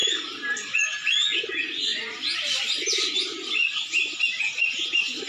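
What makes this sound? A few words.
pigeon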